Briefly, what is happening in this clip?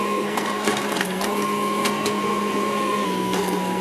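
Diesel engine of a 308 mini excavator running steadily at a constant speed, with scattered clanks and knocks.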